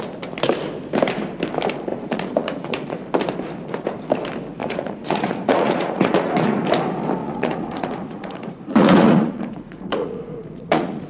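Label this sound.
footsteps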